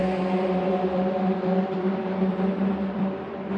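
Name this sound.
car engine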